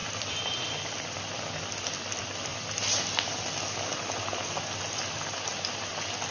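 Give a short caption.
Dal fritters (paruppu vadai) deep-frying in hot oil in a kadai: a steady sizzle.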